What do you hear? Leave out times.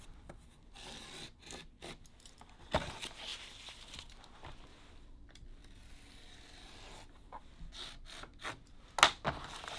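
Newspaper being torn into long strips along a steel straightedge, with the paper and ruler rubbing and scraping on a wooden bench and the paper rustling as it is handled and folded.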